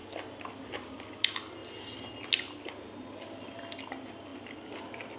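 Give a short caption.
Close-up mouth sounds of a person biting and chewing chicken pota kaleji curry with rice.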